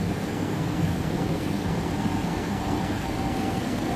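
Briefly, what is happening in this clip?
Steady drone of a CNC router's vacuum hold-down pump and dust collector running together: a broad, even rush with a few constant hums. The vacuum is holding the sheet down on the table.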